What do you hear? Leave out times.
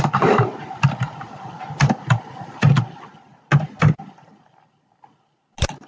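Computer keyboard typing.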